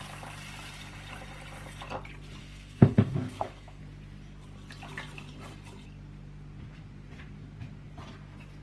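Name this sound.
pouring water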